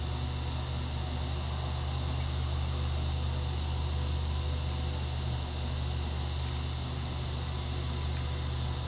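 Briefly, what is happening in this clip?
Steady outdoor ambience: a low, even rumble.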